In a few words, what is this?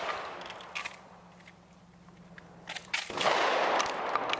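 shotgun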